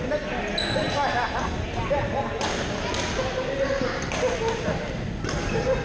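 Badminton rackets striking a shuttlecock in a rally: four sharp cracks, starting a little over two seconds in and coming every half second to a second, over a steady background of voices in a gym hall.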